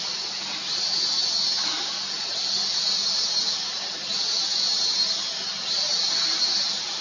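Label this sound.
cicada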